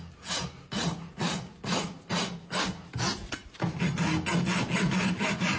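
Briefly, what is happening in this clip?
Hand tools scraping a horse's hoof.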